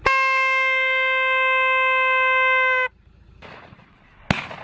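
A hunting horn is blown in one long, steady note of about three seconds that sags slightly in pitch as it ends, signalling the start of a shoot. About a second later two shotgun shots ring out half a second apart near the end.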